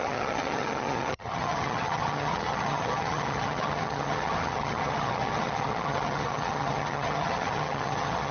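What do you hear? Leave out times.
Lignite belt conveyor running: a steady mechanical drone with several steady tones.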